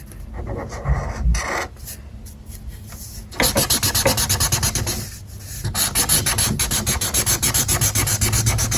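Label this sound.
marker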